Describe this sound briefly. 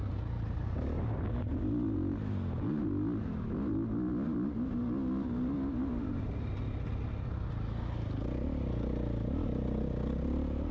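Dirt bike engine revving up and down as the rider accelerates and shifts.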